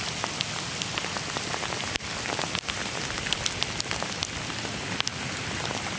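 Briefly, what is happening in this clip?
Graupel, small snow pellets the hikers call popcorn snow, falling on the forest floor and trees.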